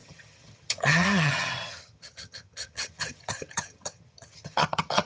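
A man's long, breathy, satisfied "haah" sigh of about a second, its pitch rising then falling, after a taste of tea he has just called delicious. It is followed by a run of faint, quick clicks.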